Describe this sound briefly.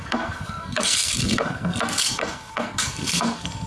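Wood struck on wood.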